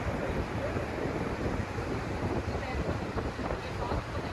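Steady rush of wind and water aboard a lake passenger boat under way, with wind buffeting the microphone.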